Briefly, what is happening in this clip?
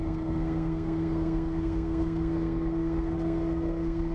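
Porsche 930 Turbo's turbocharged air-cooled flat-six engine running under load, heard from inside the cabin. Its note holds steady, sagging slowly.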